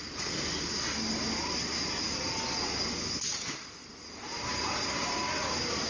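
Fanuc 420iF palletizing robot cell running: a loud steady rushing machine noise with a thin high whine and a low hum, and short sharp hisses about half a second and about 3.3 seconds in. The noise drops away for under a second as the arm sets a bag down, then comes back.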